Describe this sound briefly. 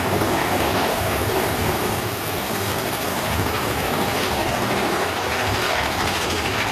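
Big Thunder Mountain Railroad mine-train roller coaster running along its track, heard from the front car: a steady rattling and clacking of wheels and cars on the rails.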